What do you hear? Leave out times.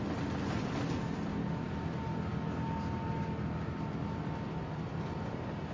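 Airbus A350 cabin noise during takeoff.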